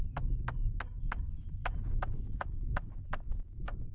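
A steady rhythm of sharp clicks or knocks, about three a second, over a low rumble.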